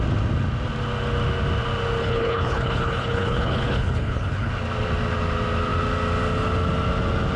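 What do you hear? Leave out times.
Yamaha Tracer 900's three-cylinder engine running at moderate road speed, its pitch rising and falling with the throttle through the bends, over steady wind and road noise.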